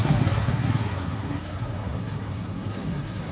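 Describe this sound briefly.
Caged quail chicks chirping and clicking under a loud, steady rushing noise that swells and fades.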